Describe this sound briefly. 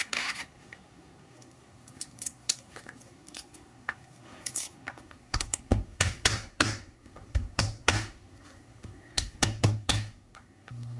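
Kitchen knife chopping onion and garlic on a cutting board: scattered sharp taps.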